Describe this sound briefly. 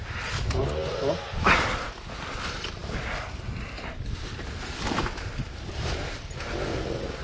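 Two-stroke enduro dirt bike engine, a Husqvarna TE 250, revving up and falling back several times as the rear wheel spins in loose dirt and leaves on a steep rock climb.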